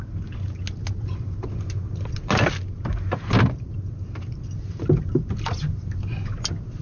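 Gear being handled in a small fishing boat: two loud knocks about a second apart midway, a lighter knock a couple of seconds later, and scattered light clicks and taps over a steady low hum.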